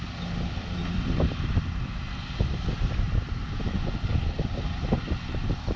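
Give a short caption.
John Deere LX176 riding lawn mower engine running steadily at a distance.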